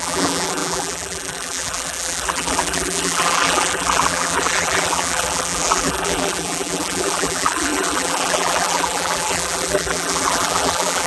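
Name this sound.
skis on snow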